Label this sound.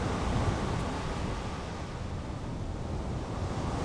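ocean waves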